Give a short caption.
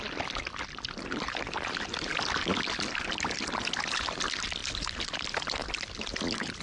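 Many catfish writhing together in mud and shallow water, a dense run of small wet slaps and splashes.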